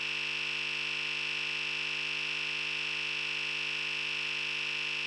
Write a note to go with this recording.
electric field captured with ElectroSluch3